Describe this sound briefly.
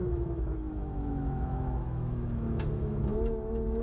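Porsche 911 flat-six engine heard from inside the cabin on track.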